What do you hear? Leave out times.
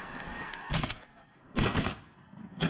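Several shotguns firing in a ragged volley.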